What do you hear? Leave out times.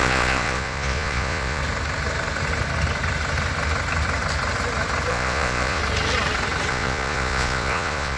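Farm tractors' diesel engines running at low revs in a convoy, a steady low rumble, with indistinct voices mixed in.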